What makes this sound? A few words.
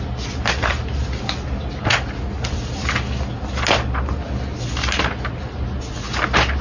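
paper pages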